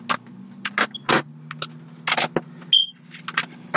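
Thin Bible pages being turned, a string of short papery rustles and flicks, with a brief high squeak about three seconds in. A steady low hum runs underneath.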